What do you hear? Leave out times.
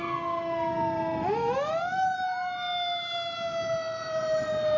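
Fire apparatus sirens on an emergency response, several tones at once.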